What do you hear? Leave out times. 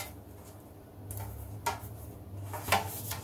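A metal baking pan being handled and greased by hand.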